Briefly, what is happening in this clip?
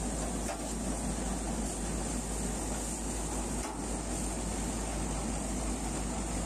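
Mahindra 585 DI diesel tractor running steadily under load, driving a groundnut thresher through its PTO while peanut vines are fed into the thresher drum. The machinery makes a continuous loud rumble, with a few faint knocks.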